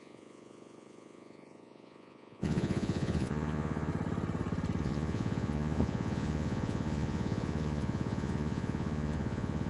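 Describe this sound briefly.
Small boat's engine running steadily, loud and close from on board.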